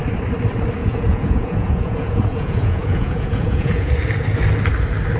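Wind buffeting the microphone, with a steady low hum underneath.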